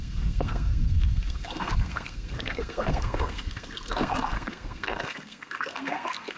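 Paddle strokes and water splashing and lapping around a packraft on a lake, with wind rumbling on the microphone; the wind rumble cuts off about four and a half seconds in, leaving only the softer water sounds.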